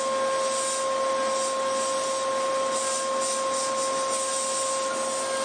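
CNC mill's spindle and end mill cutting a metal block: a steady high whine over an even hiss of cutting.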